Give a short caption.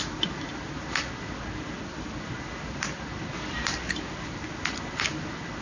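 Sharp clicks of the push-buttons on a chrome four-button remote control duplicator being pressed while it is programmed.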